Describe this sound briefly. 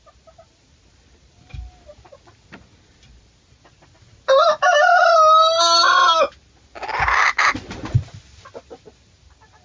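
A hen cackling loudly.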